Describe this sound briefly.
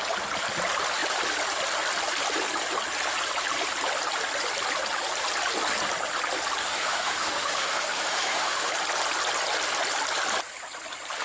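Stream water running over rocks in a steady rush.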